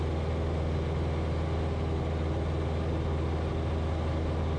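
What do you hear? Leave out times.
1947 Cessna 140's four-cylinder air-cooled engine and propeller droning steadily in flight, heard from inside the cockpit.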